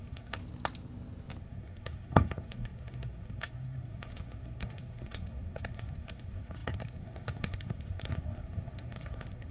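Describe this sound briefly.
Fireplace fire crackling faintly, with irregular sharp pops over a low steady rumble of the flames.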